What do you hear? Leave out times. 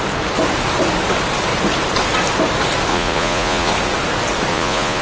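Steady rain falling, with a few single drops ticking out here and there above the even hiss.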